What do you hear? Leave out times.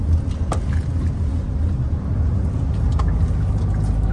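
Steady low road rumble inside a car cabin on the move. A few brief clicks and crinkles come from a foil-wrapped kebab being handled and eaten.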